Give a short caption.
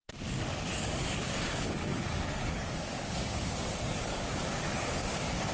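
Ocean surf breaking and washing up a sandy beach, with heavy wind buffeting on the microphone.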